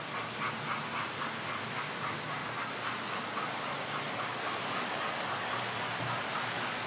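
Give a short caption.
Several model trains running on a model railway layout: a steady rattle of small wheels clicking fast over the track, with the whir of the locomotives' motors.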